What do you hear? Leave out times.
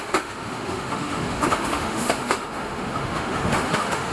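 Diesel-hydraulic passenger train running along the track, heard from an open window: repeated rail-joint clickety-clack over a steady low engine hum.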